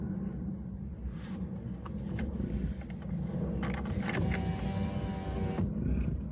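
A car's electric window motor whirring for about a second and a half, starting and stopping with a click, over a low steady rumble.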